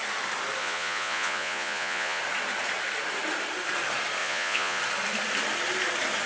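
Steady rushing of flowing water in an underground tunnel, an even hiss with no rhythm, with a faint distant voice about five seconds in.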